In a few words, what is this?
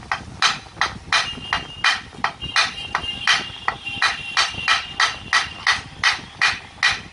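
hammering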